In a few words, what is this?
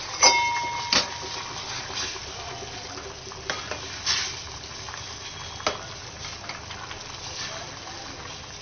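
sizzling tempering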